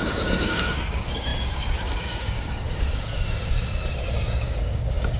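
FTX Ravine RC rock crawler's electric motor and gears whining as it drives, the pitch rising and falling with the throttle, with a few light clicks about four and a half seconds in.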